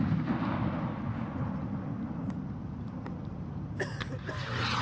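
A sudden boom from a hand-made skyrocket's burst, trailing off over about two seconds. About four seconds in, another skyrocket is lit with a sharp crack and lifts off with a whoosh that builds louder.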